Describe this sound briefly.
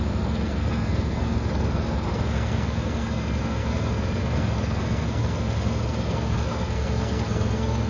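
New Holland TX32 combine harvester running while cutting spring wheat.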